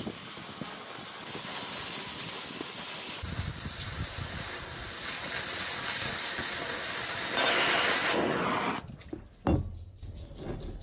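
Oxy-fuel cutting torch hissing steadily as it cuts through the steel of an axe blade. The hiss cuts off about three-quarters of the way through, followed by two sharp knocks.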